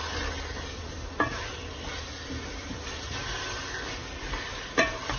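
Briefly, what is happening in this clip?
Wooden spoon stirring bulgur wheat in a hot metal pan, with a steady sizzle from the little water sprinkled in.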